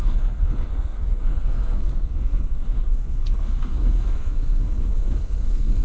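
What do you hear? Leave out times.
Off-road vehicle driving: a steady low rumble of engine and tyres with wind buffeting the microphone.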